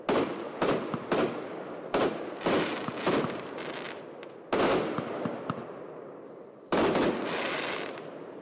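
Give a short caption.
Lesli "Dark Water" compound firework battery firing: a few small pops.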